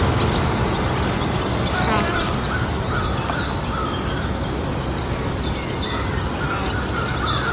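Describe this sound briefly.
A steady chorus of insects chirping in a pulsing, rural summer ambience.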